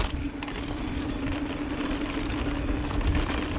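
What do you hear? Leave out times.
Mountain e-bike riding along a dirt singletrack: steady wind and trail rumble, with frequent rattles and knocks from the bike over rough ground and a constant low hum underneath.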